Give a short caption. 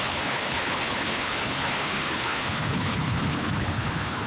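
Heavy downpour: a dense, steady hiss of rain.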